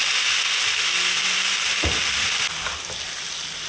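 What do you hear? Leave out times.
Pork steak sizzling in a hot pan.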